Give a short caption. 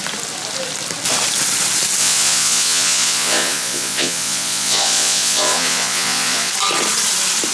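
Crab frying in hot oil in a steel wok: a steady sizzle with scattered scrapes and clinks of stirring.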